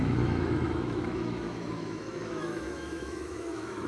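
An inserted sound clip introducing a podcast segment: a dense, noisy rumble with a steady low hum, loudest at the start and slowly fading.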